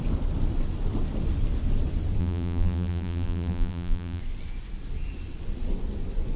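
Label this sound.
thunder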